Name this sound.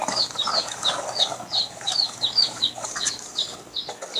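bird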